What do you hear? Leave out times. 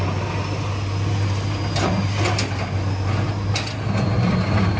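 Hitachi EX200 excavator's diesel engine running steadily under load, with a high whine that rises and falls as the machine works. Clusters of clattering knocks come several times: rocks falling and scraping in the bucket and the truck bed.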